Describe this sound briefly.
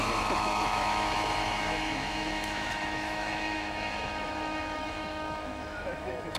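Engine and propeller of a large 1:2.5-scale Speed Canard SC-01 model airplane running at full power through its takeoff run and climb-out.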